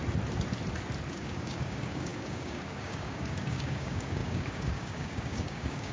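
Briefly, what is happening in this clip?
Steady rain falling on a thunderstorm night.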